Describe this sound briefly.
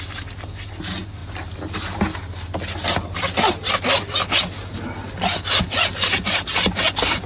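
Farrier's hoof rasp filing a Shire horse's hoof.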